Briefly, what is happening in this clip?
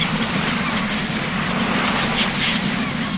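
Rough open-sea waves washing and wind, with a steady low hum underneath. Faint short seabird calls come through now and then.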